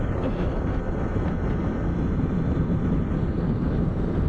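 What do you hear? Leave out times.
Yamaha R15 V3's 155 cc single-cylinder engine running steadily at high revs in sixth gear at about 145 km/h, its tone partly buried under loud wind noise on the microphone.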